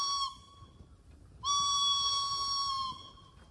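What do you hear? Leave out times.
Steam whistle of steam locomotive B 5112 blowing two blasts.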